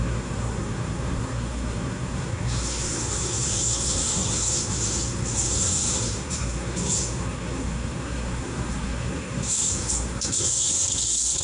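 Pileated woodpecker rummaging and probing in dry leaf litter: two spells of crisp rustling and scratching, the second, about nine and a half seconds in, louder and crackling.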